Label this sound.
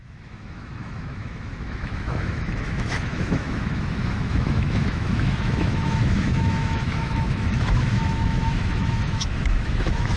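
wind noise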